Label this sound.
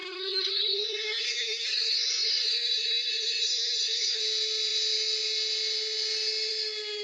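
siren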